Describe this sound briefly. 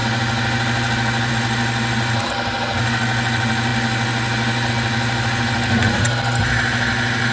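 Milling machine spindle running steadily while drilling holes in an aluminium plate, the cutting note rising and falling as the bit feeds, with a few sharp knocks.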